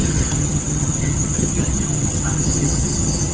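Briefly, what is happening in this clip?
Crickets trilling in a steady, high-pitched chorus.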